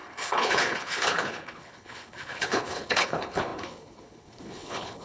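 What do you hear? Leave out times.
Metal roofing panels being handled and set in place: irregular clanks, rattles and scrapes, with many short sharp knocks.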